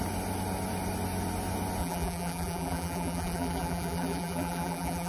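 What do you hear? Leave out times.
Steady low machine drone like an idling engine, unchanging throughout.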